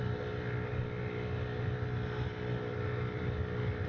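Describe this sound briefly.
A 150 cc motorcycle engine running at a steady cruising speed.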